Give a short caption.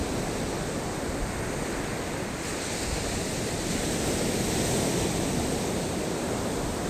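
Surf breaking on a sandy beach: a steady wash of waves, with wind rumbling on the microphone.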